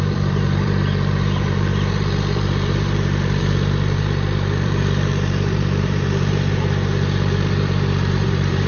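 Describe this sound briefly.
Farmtrac 6050C tractor's diesel engine running steadily under load as it drives a rotary tiller through flooded paddy mud.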